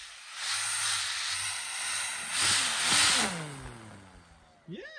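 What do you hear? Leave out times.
Electric motor and propeller of an RC foam Turbo Beaver running with a hissing whoosh, growing louder as the plane taxis up on snow.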